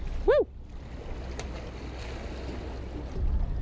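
Small waves washing and sloshing against the jetty's boulders, with wind rumbling on the microphone that grows stronger near the end.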